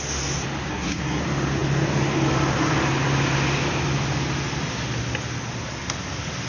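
Road traffic: a vehicle engine hum and tyre noise that swell and fade as it passes, with a couple of light clicks.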